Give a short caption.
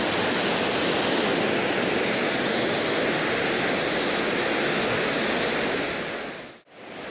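Steady rush of a waterfall running full after plenty of water.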